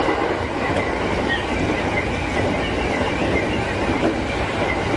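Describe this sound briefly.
JR East E231-series electric train running steadily along the track, heard from inside the leading car: a continuous rumble of wheels on rail.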